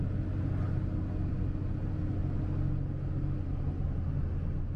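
Dodge Ram's Cummins turbo-diesel engine and road noise heard from inside the cab while driving, a steady low drone. The truck is running normally with the transmission shifting again now that the severed fan-clutch wiring fault is fixed.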